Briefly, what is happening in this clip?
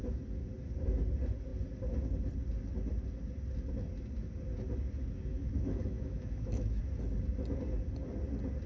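Steady low rumble of a moving vehicle, with scattered faint knocks and clicks.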